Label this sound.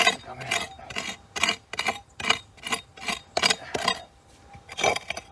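digging tool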